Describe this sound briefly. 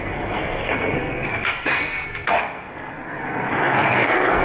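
Skateboard on concrete and pavement: wheels rolling with a rumble that swells and fades, broken by many sharp clacks of tail pops, landings and board impacts.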